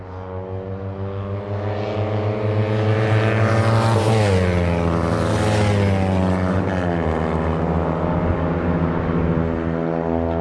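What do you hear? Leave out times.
Kawasaki Ninja 300 parallel-twin race bikes running at high revs along a circuit straight, their engine pitch dropping as they pass.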